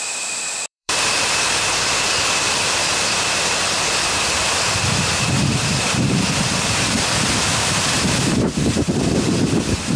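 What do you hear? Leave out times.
Outdoor ambience.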